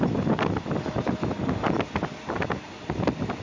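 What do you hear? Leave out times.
Moving passenger train heard from on board: wind buffeting the microphone over the running noise, with frequent short knocks and rattles.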